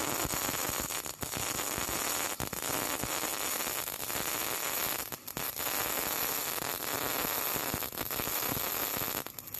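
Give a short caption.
MIG welding arc with solid steel wire, running continuously as a bead is laid in the horizontal position.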